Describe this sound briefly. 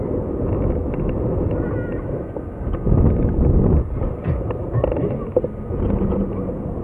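Onboard sound of the Jekyll & Hyde fairground thrill ride in motion.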